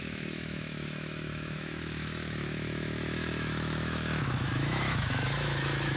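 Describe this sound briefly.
KTM 450 SX quad's single-cylinder four-stroke engine running as the ATV is wheelied around on its rear wheels.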